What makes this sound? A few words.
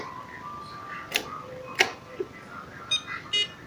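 robot vacuum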